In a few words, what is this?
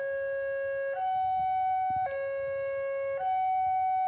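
crossing alarm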